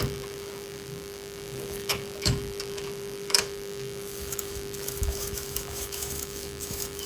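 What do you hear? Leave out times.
Screwdriver tip twisted with pliers inside a hole in a wall, boring it wider: faint gritty scraping with scattered clicks and knocks, some in quick pairs, over a steady hum.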